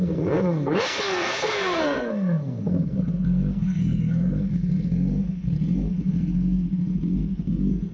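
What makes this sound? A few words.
motorcycle engine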